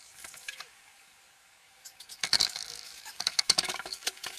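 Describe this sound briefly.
Hand work on a laminate floor: an irregular run of clicks, rattles and crackles as laminate planks and foil-backed underlay are handled and laid.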